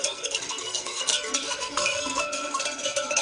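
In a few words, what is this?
cowbell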